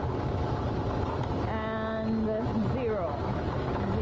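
Lottery ball-drawing machines running with a steady whirring rumble as the balls are mixed for the next draw. A voice is heard briefly about two seconds in, a held tone that then slides in pitch.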